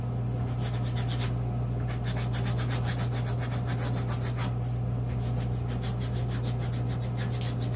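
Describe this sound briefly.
Colored pencil shading rapidly on paper over a clipboard.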